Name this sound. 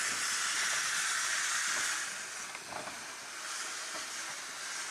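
steam locomotive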